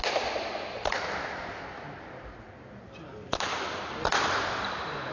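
Four sharp hand claps in two pairs, each clap ringing on with a long echo as in a large hall: the coach's sign for the players' next step in the knee-lift walking drill.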